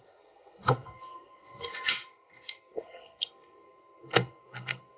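Light clicks and clinks of small hardware as the 10 mm nuts and bolts of an engine cover are fitted by hand, about six sharp ticks scattered through a few seconds.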